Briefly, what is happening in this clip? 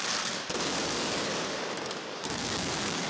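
Mascletà: a dense, nonstop barrage of firecrackers and aerial bangers going off.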